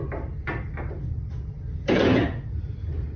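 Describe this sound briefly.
A few light knocks.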